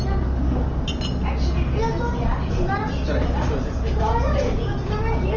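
Indistinct voices talking, with a brief clink of a metal spoon against a porcelain tea-tasting cup about a second in, over a low steady hum.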